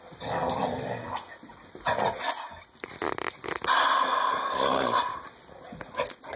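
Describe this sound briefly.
Pit bull–Labrador mix growling in play, in about three bouts, while gripping and shaking a rubber KONG toy, with a few short clicks and knocks between the bouts.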